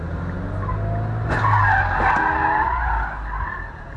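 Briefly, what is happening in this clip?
Car engines revving as cars accelerate hard.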